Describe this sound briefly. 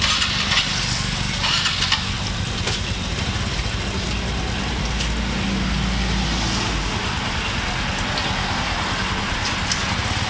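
Battered durian and champedak pieces deep-frying in a wide wok of hot oil: a steady sizzle of bubbling oil over a continuous low rumble.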